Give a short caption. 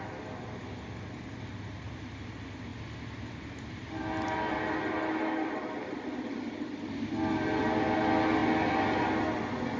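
A Norfolk Southern freight train's diesel locomotive air horn sounds a string of chord blasts that grow louder as the train approaches. The last four blasts run long, long, short, long, the grade-crossing signal.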